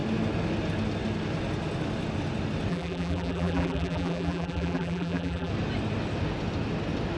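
Bus engine running steadily under a continuous rumble of road noise, with a low hum.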